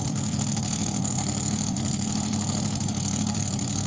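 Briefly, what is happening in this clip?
An engine idling steadily at an unchanging pitch, with a steady high hiss over it.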